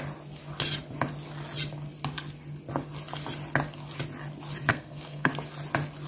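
Metal spoon stirring thick flour batter in a stainless steel bowl, with irregular clinks and scrapes as the spoon knocks against the bowl's side.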